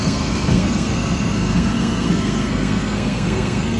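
A sailing yacht's motor running steadily, a low even drone that does not change.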